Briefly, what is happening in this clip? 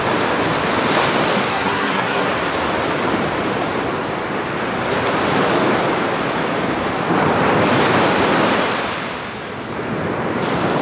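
Small waves washing onto a sandy beach.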